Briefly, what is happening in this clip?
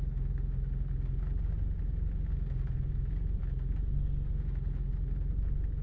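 Peugeot 205 XS's 1.4-litre carburetted four-cylinder engine, heard from inside the cabin, idling steadily at a standstill.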